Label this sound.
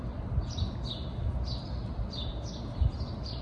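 bird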